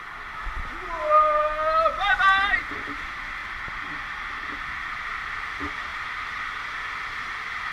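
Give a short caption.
Steady rushing of water as a rider slides down an enclosed water slide.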